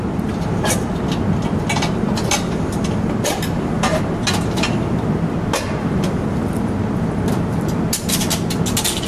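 Scattered sharp metallic clicks and knocks from hands working an M3M heavy machine gun on its door mount while its load state is checked, several in quick succession near the end, over a steady low hum.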